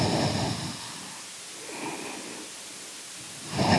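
A woman breathing audibly while holding a yoga pose: a strong breath at the start, a fainter one about two seconds in, and another strong breath near the end.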